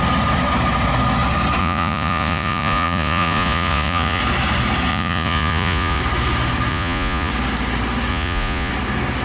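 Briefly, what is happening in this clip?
Loram rail grinder working close by: its rotating grinding stones run on the rail with a steady, harsh grinding noise over the low drone of its diesel engines.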